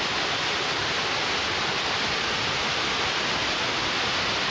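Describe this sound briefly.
Small waterfall pouring over rock slabs into a plunge pool: a steady rush of water.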